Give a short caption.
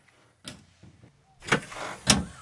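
Irregular metallic clinking and clattering of wheel nuts and hand tools as a van's rear wheel is refitted.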